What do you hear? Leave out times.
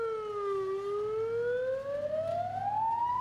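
Ambulance siren wailing.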